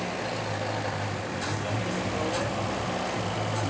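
Car engine idling steadily just after starting, turning a belt-driven power steering pump.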